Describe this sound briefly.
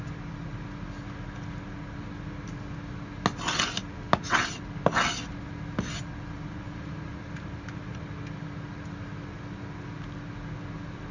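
Meat cleaver chopping chicken on a wooden cutting board.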